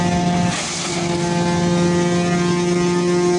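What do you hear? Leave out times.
1974 Wayne wood chipper running steadily.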